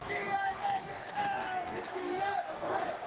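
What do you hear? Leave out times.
Sound of a basketball game on the court: a basketball bouncing on the hardwood floor with sharp thuds, sneakers squeaking, and players' and spectators' voices mixed underneath.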